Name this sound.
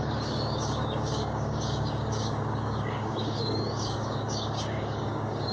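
pigeon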